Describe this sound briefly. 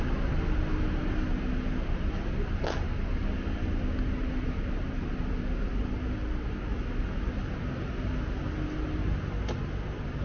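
City street traffic.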